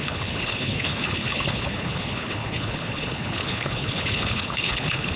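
Mountain bikes rolling past on a loose gravel dirt track: tyres crunching over stones, with scattered sharp clicks and a cluster of them about four and a half seconds in.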